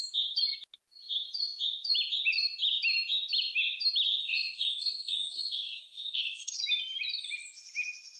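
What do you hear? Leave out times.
Birds chirping and singing in quick runs of repeated high notes.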